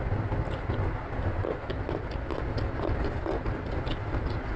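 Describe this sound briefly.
Close-up eating sounds of a person eating by hand: chewing, crunching and mouth clicks as rice, pea eggplants and raw leafy vegetables are eaten, over a steady low background hum.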